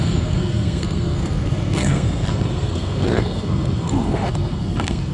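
Long-tailed macaque giving a few short squeaks around the middle, over a steady low rumble with scattered sharp clicks.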